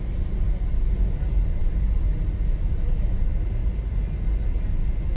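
A car driving along a road, heard from inside the cabin as a steady low rumble.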